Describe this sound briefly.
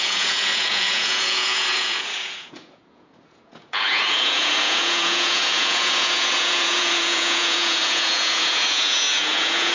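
Electric abrasive grinder running under load, a steady hiss of the abrasive grinding the workpiece over the motor's hum, which sags and recovers in pitch as the work is pressed in and eased off.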